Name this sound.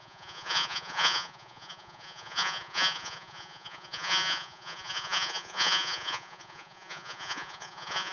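bottle washer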